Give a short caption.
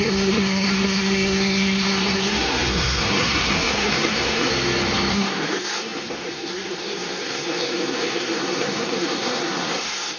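CNC milling machine's long end mill side-roughing a deep cut in a metal block at about 4,000 RPM under flood coolant: a steady spindle whine over the hiss of spraying coolant and flying chips.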